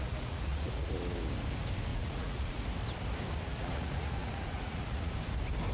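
Outdoor lakeside ambience dominated by wind buffeting the microphone in a gusty low rumble, with a faint steady high-pitched tone and a few faint chirps above it.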